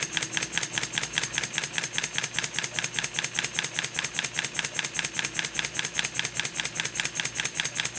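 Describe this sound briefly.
A couple of light clicks.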